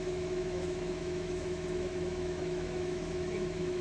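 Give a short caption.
Cabin of a Mercedes-Benz O405N2 city bus: a steady hum of the engine and on-board machinery with a constant drone, no change in pitch, heard from among the seats.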